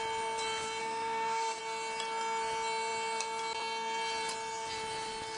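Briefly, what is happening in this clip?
Combination woodworking machine's thickness planer running with pine boards fed through it: a steady machine whine with the rough hiss of the cutterhead taking shavings off the wood.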